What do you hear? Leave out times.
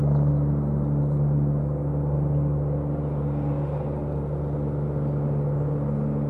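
Airbus EC-145 twin-turbine helicopter taking off and climbing.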